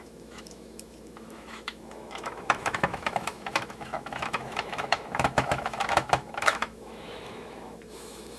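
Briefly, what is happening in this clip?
Small screwdriver turning screws into the plastic hull of a 1983 G.I. Joe Skystriker toy jet: quick runs of small clicks and plastic rattles, with short pauses in between.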